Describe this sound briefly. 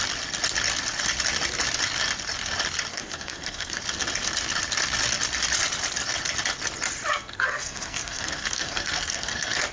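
Hand-cranked Lego Technic governor model: plastic gears and axles rattling with a dense stream of fast clicks.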